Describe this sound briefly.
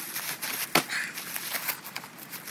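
Footsteps through dry grass and leaf litter and a plastic tarp rustling as it is staked down, with scattered crackles and a few sharp knocks.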